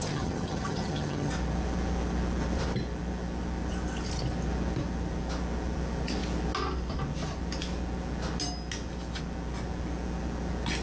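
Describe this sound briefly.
Hot pumpkin cubes and cooking liquid ladled from a pot through a metal canning funnel into a glass quart jar: liquid splashing and pouring, with several sharp clinks of the funnel and ladle against the jar and pot, over a steady low hum.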